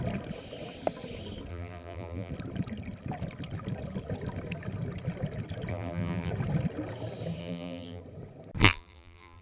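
Muffled underwater noise picked up through a waterproof camera housing: irregular low crackling and bubbling, with two brief stretches of hiss. One sharp loud crack comes near the end.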